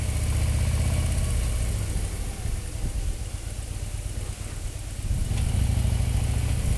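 Touring motorcycle's engine running at low road speed. It eases off about two seconds in and picks up again about five seconds in.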